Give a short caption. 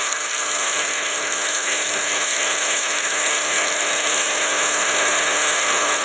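Nissan Titan's VK56DE 5.6-litre V8 pulling hard through the gears on a quarter-mile drag pass, heard from under the truck by the rear axle. Its pitch climbs steadily.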